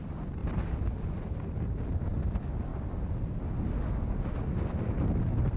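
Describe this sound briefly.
Loud, steady wind buffeting on a body-worn camera's microphone while riding down a snowy ski slope, a dense rumble heaviest in the low end with no distinct events.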